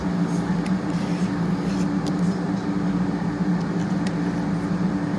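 Steady low electrical hum from an appliance in the room, with a couple of knocks from the phone being handled right at the start and another near the end.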